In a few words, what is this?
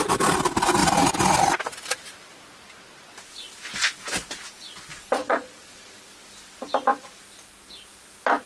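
hand saw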